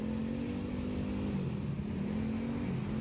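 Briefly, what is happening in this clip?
Truck engine revving, its pitch rising and falling several times.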